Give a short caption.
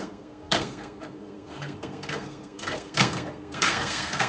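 Metal oven racks and a baking tray being fitted into a new stove's oven, clattering and scraping: a string of irregular clanks and knocks, with a faint steady hum underneath.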